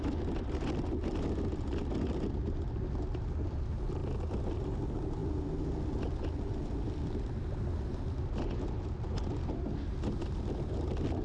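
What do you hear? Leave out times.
Wind on the microphone and a race bicycle rattling and jolting over rough ground.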